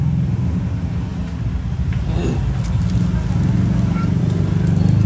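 Steady low rumble of a running engine or motor, with a few faint clicks around the middle.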